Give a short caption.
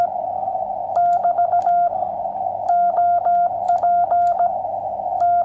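Morse code from a QCX 80 m CW transceiver over a steady band of receiver hiss.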